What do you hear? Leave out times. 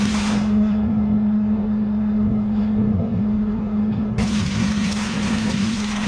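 Wire-feed welder's arc crackling and sizzling as beads are laid welding a truss onto a steel rear-axle tube.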